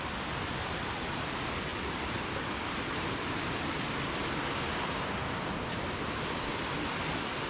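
Rocky stream rushing over stones, a loud, steady wash of water.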